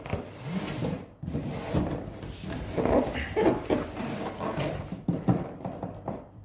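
Cardboard packaging handled by hand: box flaps and an inner cardboard insert rubbed, scraped and shifted, with a few light knocks.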